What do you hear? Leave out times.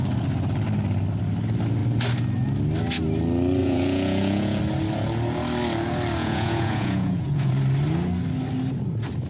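Several compact-car engines revving hard, rising and falling in pitch as the cars drive and ram each other in a demolition derby.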